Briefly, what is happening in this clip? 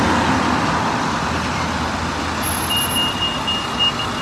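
Street traffic.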